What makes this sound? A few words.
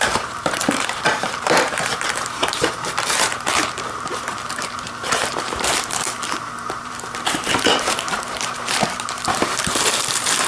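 cardboard box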